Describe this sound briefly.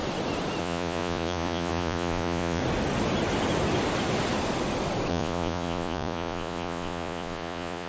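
Steady rushing water and rain, swelling and easing a few times, with a rapid, high-pitched ticking animal call repeating over it.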